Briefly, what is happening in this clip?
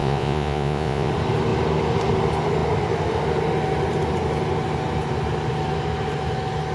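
Boeing 717 jet climbing out at takeoff thrust.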